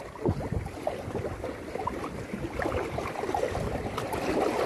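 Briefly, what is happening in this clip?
Wind buffeting the microphone over the wash of seawater against rocks.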